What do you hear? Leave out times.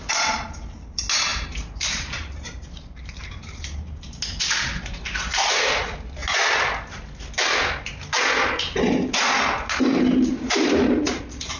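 Perforated metal tile trim being worked by hand.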